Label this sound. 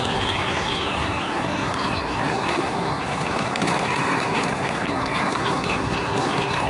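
swan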